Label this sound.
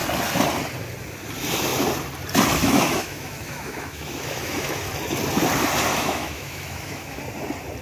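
sea waves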